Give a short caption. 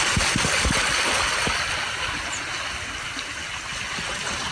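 Small sea waves washing onto the shore.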